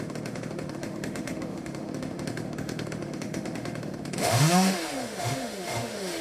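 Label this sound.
chainsaw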